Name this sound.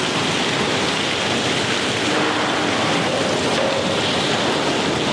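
slaughterhouse noise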